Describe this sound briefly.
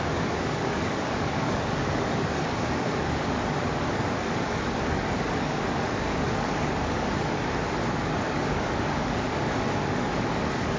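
Maize flour mill machinery running: a steady, unbroken rushing din from the roller mills, fans and pneumatic conveying, with a faint steady whine.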